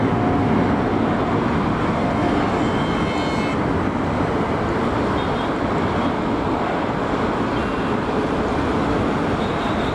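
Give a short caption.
Jet engines of a Boeing 747-8F freighter, four GEnx turbofans, at takeoff climb power: a loud, steady roar as the aircraft climbs out.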